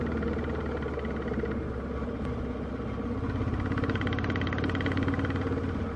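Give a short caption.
Royal Enfield Classic 350's single-cylinder engine running steadily as the motorcycle is ridden, heard from the rider's seat.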